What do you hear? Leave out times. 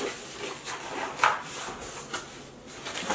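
Rustling and handling noises of packaging being moved about: plastic wrap and cardboard, with a few short sharper knocks.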